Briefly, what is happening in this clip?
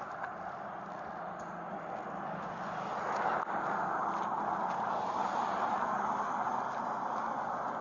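Highway traffic noise from cars and trucks passing on the road alongside, picked up on a body-worn camera.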